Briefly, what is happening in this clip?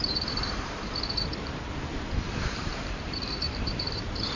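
Wind buffeting the microphone over a steady low rumble.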